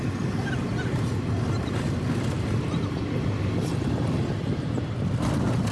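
Steady low rumble of a car driving along a highway, heard inside the cabin: engine and road noise. A few brief knocks come about three and a half seconds in and again near the end.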